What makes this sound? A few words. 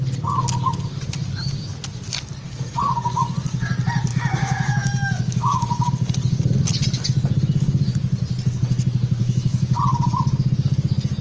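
rooster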